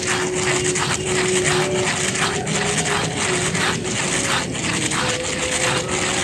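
Baitcasting reel being wound in during a topwater popper retrieve: a soft rasping that pulses about three times a second.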